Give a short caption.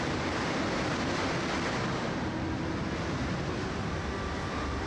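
Steady vehicle noise: a constant low engine drone under an even rush of wind.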